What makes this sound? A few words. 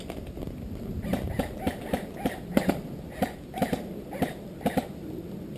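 footsteps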